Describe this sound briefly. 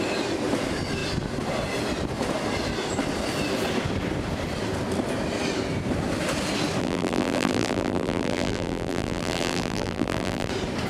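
CSX intermodal freight train's container cars rolling past at close range.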